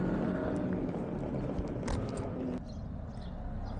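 Motorcycle engines running as bikes ride off, with two sharp knocks a little past halfway; the engine noise drops suddenly soon after.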